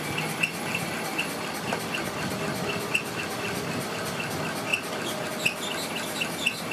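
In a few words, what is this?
machine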